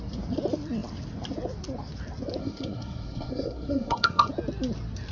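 Domestic pigeons cooing in a run of low, bending calls, with light clicks of beaks pecking seed from a hand. There is a brief sharp squeak about four seconds in.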